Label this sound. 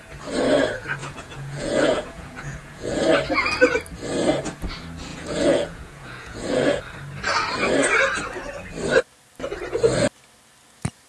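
snoring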